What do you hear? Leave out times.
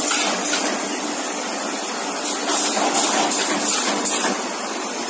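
Automatic cardboard partition assembling machine running: a steady mechanical clatter over a low hum.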